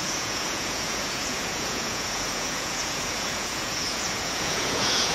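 Steady forest insect drone: an even, high, hissing hum, with a brief, slightly louder high sound about four and a half seconds in.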